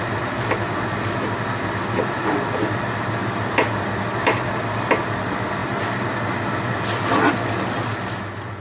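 Knife slicing garlic cloves on a thick wooden chopping block: light cutting taps, with three sharp knocks of the blade on the wood in the middle and a longer scrape near the end, over a steady background hum.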